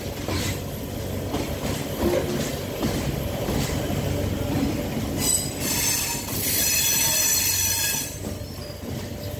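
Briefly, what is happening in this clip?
Sri Lanka Railways Class S11 express train running over the track, with a steady rumble and scattered clicks of the wheels on the rails. Four bursts of high-pitched wheel squeal come through.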